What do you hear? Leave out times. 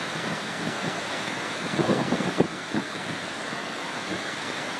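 Whitewater rushing steadily through rock arch rapids on a river in high flood-swollen water.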